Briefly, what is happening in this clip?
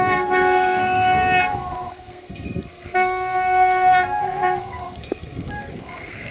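Horn of an EMD-built 'Jimmy' diesel locomotive sounding three long blasts, each a chord of several steady tones.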